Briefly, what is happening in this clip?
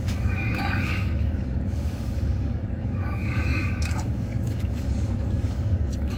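Steady low rumble of a pickup truck idling, heard inside the cab.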